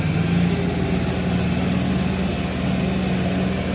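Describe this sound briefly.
Kubota tractor's diesel engine running steadily under load while it pulls a rotary tiller through a wet rice paddy.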